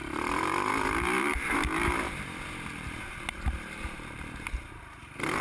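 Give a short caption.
Dirt bike engine heard from the rider's helmet, opening up in three rising surges as the bike accelerates along the trail and dropping back between them. Sharp knocks and clatter come from the bike bouncing over the rough dirt.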